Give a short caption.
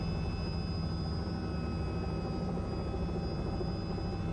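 Robinson R66 helicopter heard from inside the cabin: its Rolls-Royce RR300 turboshaft engine and rotor run steadily, a constant low drone with several high whining tones held steady above it.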